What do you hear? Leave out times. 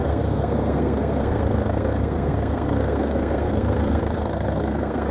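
AgustaWestland A109 military helicopter flying low overhead, a steady beat of its four-blade main rotor over the whine of its turbine engines, holding an even loudness.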